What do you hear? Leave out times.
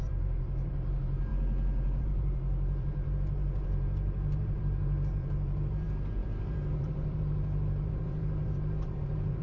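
Valtra N91 tractor's diesel engine working steadily under ploughing load, heard from inside the cab, with a thin steady whine throughout.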